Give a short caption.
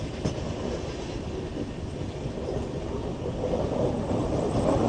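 Passenger express train running along the track: a steady rumble with irregular clacks of the wheels over rail joints.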